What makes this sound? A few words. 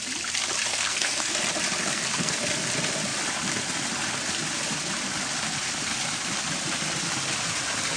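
waterfall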